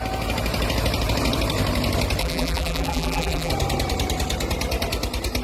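Diesel tractor engines, a red Eicher and a green John Deere, running flat out under full load as they pull against each other in a tug-of-war, the exhaust chugging in a rapid, even pulse.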